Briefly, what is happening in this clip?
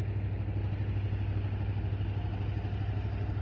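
TasRail diesel locomotives working hard up a grade, a low engine drone that grows steadily louder as the train approaches.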